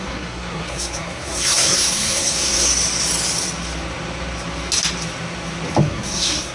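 Tape being pulled off its roll and pressed onto a wooden painting panel: a rasping hiss lasting about two seconds, starting about one and a half seconds in, then a sharp click and a knock about a second apart.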